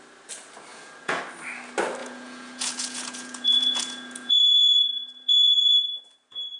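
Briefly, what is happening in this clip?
Hardwired smoke alarms sounding under test.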